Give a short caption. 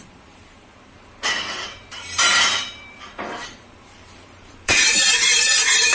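Kitchenware being handled: a pan on a gas stove and utensils clinking and clattering in short bursts.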